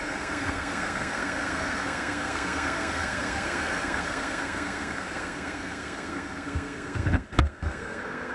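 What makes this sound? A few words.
motorcycle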